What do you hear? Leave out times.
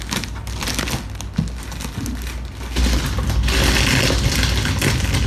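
Clear plastic wrapping crinkling as it is handled and folded, in a string of short crackles.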